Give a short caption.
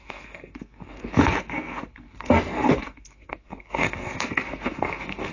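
A parcel box being torn open by hand: packaging tearing, crinkling and rustling in irregular bursts with sharp clicks and short pauses.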